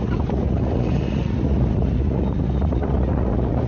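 Wind buffeting the camera's microphone while it moves outdoors, a steady loud low rumble.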